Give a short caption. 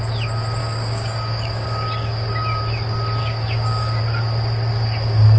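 Young chickens giving short, scattered peeps over a steady high drone of insects, with a constant low hum underneath that is the loudest sound.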